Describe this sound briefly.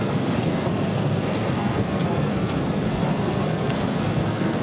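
Commercial bubble-type fish and vegetable washing machine running: water churning and spraying in the stainless tank as a steady rushing hiss.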